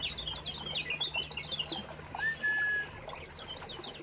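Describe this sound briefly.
Kecial kuning (yellow white-eye) calling in a noisy, agitated chatter: fast runs of short high chirps in two bursts.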